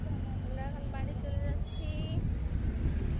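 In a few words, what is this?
street traffic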